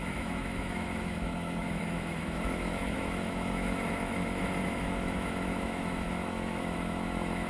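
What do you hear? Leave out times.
Off-road vehicle engine running at varying throttle, its note shifting up and down.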